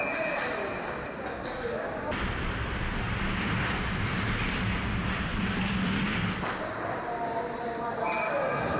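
Hockey skate blades scraping and hissing on rink ice during play, with a few brief squeals from the blades, in a reverberant arena.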